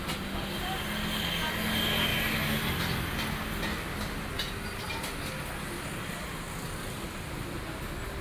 Zhonghua St., Luzhou Dist., New Taipei City - Intersection
Traffic Noise, Traditional temple festivals team, Roadside vendors selling chicken dishes, Binaural recordings, Sony PCM D50 + Soundman OKM II